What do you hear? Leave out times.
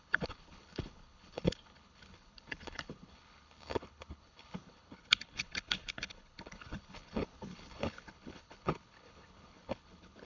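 Small clicks, taps and scrapes of hands and a screwdriver working on the old metal housing and wiring of an antique electric machine.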